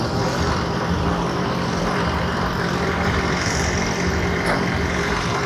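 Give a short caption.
Steady hum and rushing noise of a vehicle travelling along a road.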